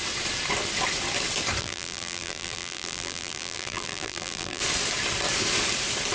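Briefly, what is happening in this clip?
Tomatoes and scrambled egg sizzling in hot oil in a wok as a spatula stirs them, a steady high hiss broken by a few sharp knocks of the spatula against the pan.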